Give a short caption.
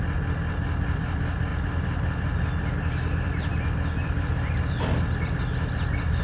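Hunting truck's engine idling steadily, a low even hum.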